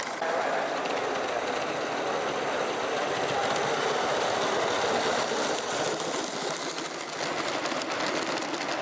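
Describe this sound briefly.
Gauge one live steam locomotive running on model track: a steady hiss of steam with a fast rattling clatter from its motion and small wheels.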